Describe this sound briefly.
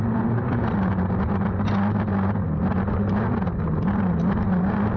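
Small 90 cc engine of a youth off-road race machine running hard, its pitch repeatedly rising and falling as the throttle is opened and closed. Scattered sharp knocks and clatter are heard over it.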